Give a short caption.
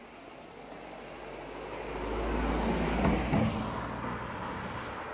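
A car driving past on the road.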